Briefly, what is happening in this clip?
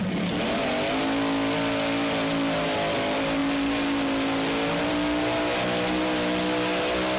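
Garden tractor engine revving up and held at high revs under load while pulling a weight-transfer sled.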